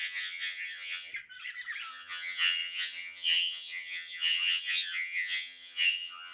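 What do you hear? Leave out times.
Budgerigars chattering without a break in a fast warble of chirps and squawks, with a few sharper, louder calls. This is breeding-condition chatter of the kind played to pet budgies to get them ready to mate.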